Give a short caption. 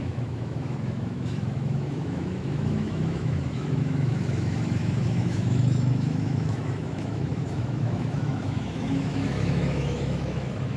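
Urban street traffic: motor vehicle engines running with a steady low rumble.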